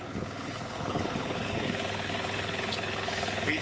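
A small sailboat's engine running steadily as the boat motors along in a flat calm with no wind to sail.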